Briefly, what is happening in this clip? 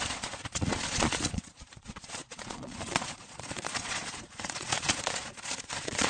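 Plastic bubble wrap crinkling and crackling with many small clicks as it is handled and pulled out of a cardboard box.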